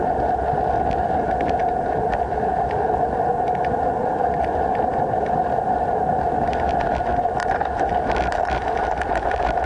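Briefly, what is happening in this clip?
Ride noise of a mountain bike on a dirt trail heard from a camera on the bike or rider: a steady rushing hum of tyres and wind, with scattered rattles and knocks from bumps.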